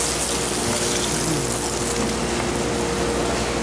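Hot oil sizzling steadily in a sauté pan as seared white sea bass fillets are lifted out, with a steady hum underneath.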